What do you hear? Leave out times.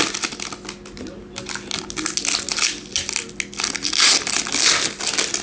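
Foil wrappers of 2022 Topps WWE Women's Division trading-card packs being torn open and crinkled in the hands. The crackling comes in repeated bursts with short pauses between them, over a faint steady low hum.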